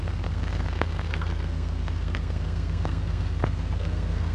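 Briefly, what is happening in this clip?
Near-quiet soundtrack of an old film: a steady low hum and faint hiss, with a dozen or so faint scattered clicks.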